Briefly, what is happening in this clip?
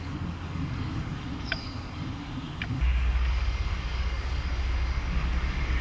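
Woodland birds singing in short, scattered phrases over a steady low rumble.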